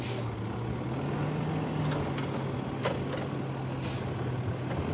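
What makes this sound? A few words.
garbage truck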